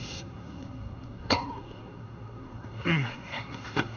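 A short hiss from an aerosol spray can squirted up under the truck at the start. A sharp metallic clink comes about one and a half seconds in, and a man coughs near the end.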